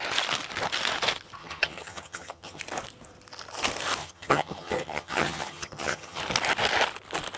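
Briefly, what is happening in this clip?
Clear plastic packing sheet being pulled off and crumpled up by hand, in irregular bursts of crinkling and rustling.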